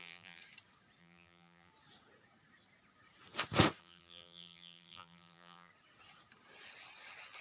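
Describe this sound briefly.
Insects chirping in a steady, high-pitched chorus.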